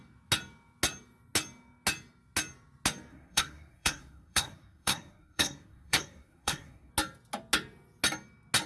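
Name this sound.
hammer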